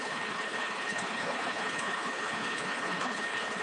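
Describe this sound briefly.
Computer mouse clicking about half a dozen times, several clicks in quick pairs, over a steady recording hiss with a faint steady high tone.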